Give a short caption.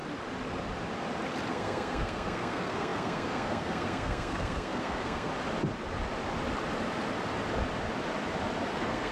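Steady rushing noise of white water running over rocks into a lake, with no change in level.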